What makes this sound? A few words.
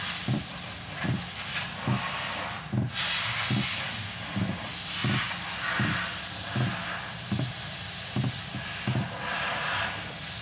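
steering column bolt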